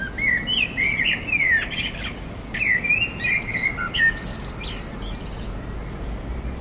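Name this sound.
bird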